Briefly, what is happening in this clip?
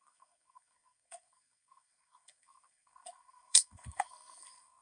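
Irregular sharp clicks and clunks from handling at a computer desk.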